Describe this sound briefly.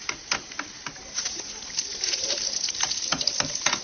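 Beignet dough deep-frying in hot oil in a pan: a steady sizzle full of crackling pops.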